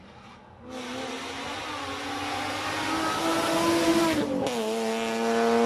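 BMW E36 coupe race car accelerating hard uphill past the listener. Its engine note climbs as it approaches, drops in pitch as it passes close by a little after four seconds in, then pulls on strongly up the road.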